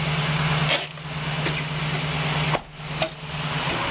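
Ford E150 van's engine idling with a steady low hum, and the van's driver's door slammed shut a little under three seconds in, with smaller knocks about a second in and just after the slam.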